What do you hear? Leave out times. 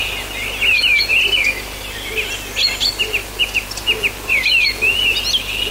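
Songbirds singing in short, quick chirping phrases, on and off with brief pauses, faint over a low steady background hum.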